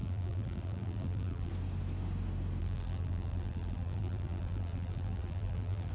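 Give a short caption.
Semi-truck's diesel engine idling with a steady low hum.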